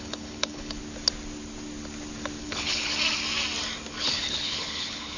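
Spinning reel retrieving a lure: a few light clicks in the first second and a half, then about a second of reel-cranking whirr around three seconds in, over a faint steady hum.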